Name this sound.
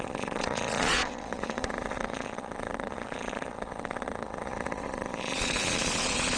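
model engine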